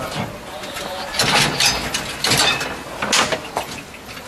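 Metal clicks and rattles from a van's barred dog kennel, its door and latch worked to let a dog out, with the loudest click a little after three seconds in.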